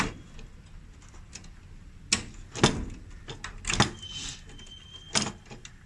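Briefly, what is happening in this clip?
Plastic wire-harness connectors being worked loose and pulled off a gas fan heater's circuit board by hand: irregular sharp clicks and small knocks, with light rustling of the wires between them.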